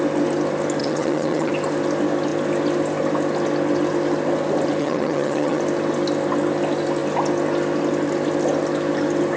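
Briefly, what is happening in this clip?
Aquarium water running and trickling steadily, with a steady low hum underneath.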